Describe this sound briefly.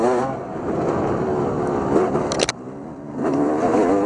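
Motorcycle engine revving up and down over and over as the throttle is opened and closed.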